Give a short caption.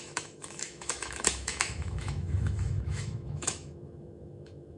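A plastic packet of fishing hooks crinkling and clicking as it is opened and a hook is picked out.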